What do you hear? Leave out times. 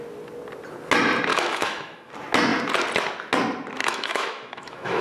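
Airsoft guns firing and BBs striking, a dozen or so sharp cracks at irregular intervals.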